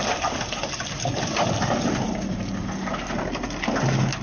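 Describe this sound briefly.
Broken concrete chunks and slurry sliding out of a transit mixer drum and down its chute.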